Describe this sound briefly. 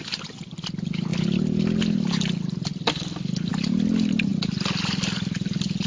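Muddy water trickling and splashing as people wade and grope through a shallow mud pond by hand, over a steady low motor hum that swells in pitch now and then.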